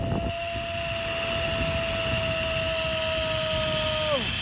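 Rush of air on a zipwire ride, with a steady high whine that holds for about four seconds, then slides down in pitch and stops near the end.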